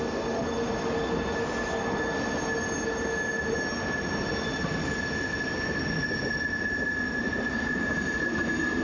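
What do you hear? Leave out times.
A DB class 110 electric locomotive and its train of Silberling coaches rolling slowly past on curved track, growing louder as it nears.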